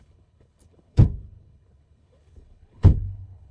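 Two heavy thuds about two seconds apart: the 60/40 split rear seatbacks of a 10th-generation Honda Civic sedan being swung back upright and latching into place.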